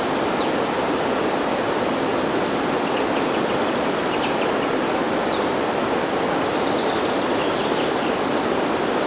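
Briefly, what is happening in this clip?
Mountain stream rushing steadily over a small waterfall onto rocks, with small birds chirping and trilling now and then above the water noise.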